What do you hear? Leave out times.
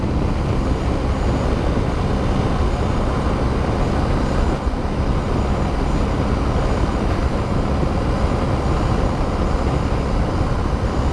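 BMW R1250 GS Adventure's boxer twin running steadily in fifth gear at highway speed under a steady rush of wind, the bike gently gaining speed from about 96 to 111 km/h.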